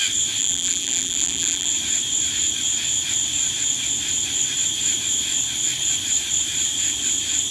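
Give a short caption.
Nighttime chorus of calling animals: a high-pitched trill that pulses evenly and keeps going without a break.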